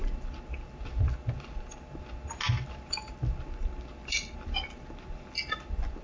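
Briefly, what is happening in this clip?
A person chewing a mouthful of spicy fried chicken sandwich with the mouth closed.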